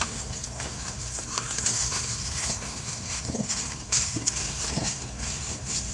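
Forest ambience: a high hiss that swells and fades, with scattered clicks and rustles and a few short rising chirps.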